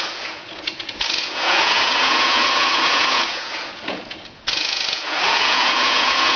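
Harley-Davidson Evo Sportster XLH 1200 starter motor cranking the V-twin with its spark plugs out, in two runs of about two seconds each with a short gap between. The engine turns but the starter seems to lack power, a fault traced to bad battery cable leads.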